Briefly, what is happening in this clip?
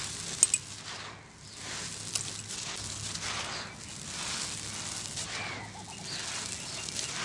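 Hands crushing and crumbling lumps of dry packed sand: an irregular run of gritty crunches and crackles as the lumps break and grit trickles down.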